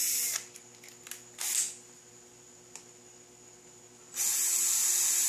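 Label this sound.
cordless drill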